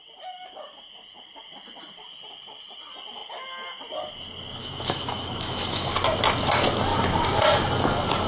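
Outdoor ambience with a steady high-pitched drone and a few faint bird calls. From about four seconds in it grows louder, with the scattered steps of several people walking over leaves and twigs.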